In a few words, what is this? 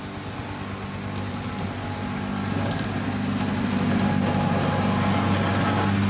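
power tool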